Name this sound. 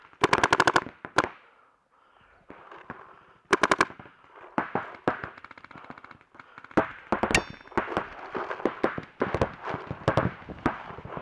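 paintball marker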